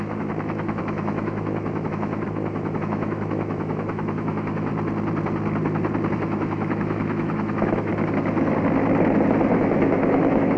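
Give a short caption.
Machine-gun fire in long rapid bursts with short breaks, over the drone of a patrol boat's engine.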